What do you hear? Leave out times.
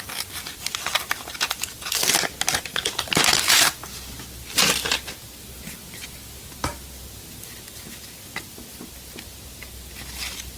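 Wax paper wrapper of a 1985 Garbage Pail Kids Series 1 sticker pack being torn open and crinkled by hand.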